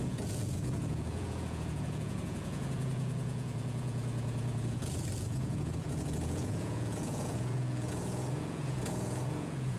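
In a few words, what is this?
car engine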